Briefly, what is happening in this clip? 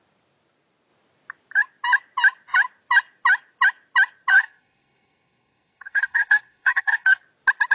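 Turkeys calling.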